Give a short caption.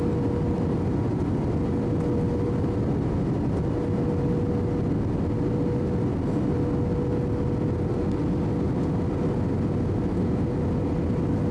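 Airbus A321 cabin noise on approach: a loud, steady rush of airflow and jet engine noise, with a steady droning hum through it.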